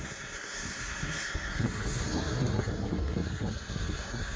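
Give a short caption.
Radio-controlled helicopter flying 3D aerobatic manoeuvres.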